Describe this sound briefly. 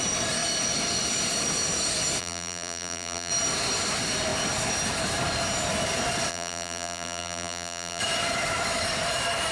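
Steam train of ex-Queensland Railways PB15 class locomotive 448 approaching and growing steadily louder.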